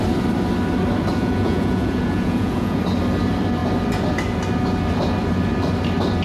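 Busy open stall kitchen: a steady, loud mechanical rushing noise from the cooking equipment, with scattered short clinks of metal utensils, about a second in and several times in the second half.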